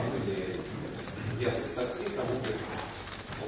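A man's voice speaking through a lecture hall's public room acoustics, heard at a distance and echoing.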